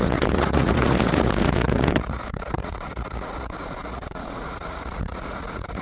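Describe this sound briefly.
Car cabin noise while driving.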